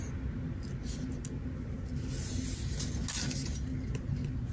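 Small metal fishing tackle and a hand tool being handled on a tabletop: light scratching and a brief hiss, then a sharp click about three seconds in and a smaller click near the end, over a low steady hum.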